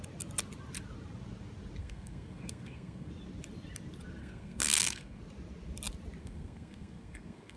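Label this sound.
tape dispenser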